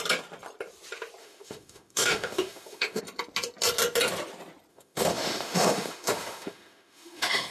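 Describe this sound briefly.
Steel trowel scraping and tapping on ceramic tiles and mortar as tiles are laid: irregular clinks and scrapes in quick bouts, with short pauses between.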